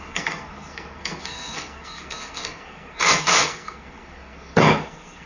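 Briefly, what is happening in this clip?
Workshop handling sounds.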